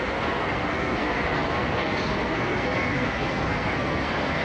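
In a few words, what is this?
background noise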